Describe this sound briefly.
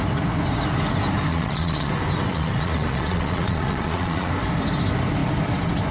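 Steady rush of the Mara river's rapids.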